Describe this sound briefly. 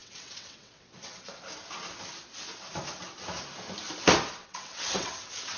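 Plastic packaging crinkling and a cardboard packing insert being handled and pulled apart, in irregular rustles and scrapes.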